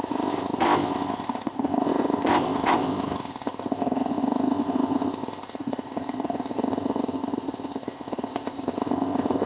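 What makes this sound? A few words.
motorcycle engine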